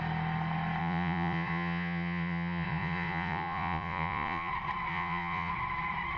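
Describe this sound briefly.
Race car engine heard from inside the cockpit, loud and steady.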